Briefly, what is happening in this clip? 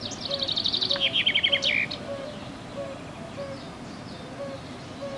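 Wild birds singing.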